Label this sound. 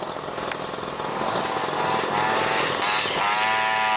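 moped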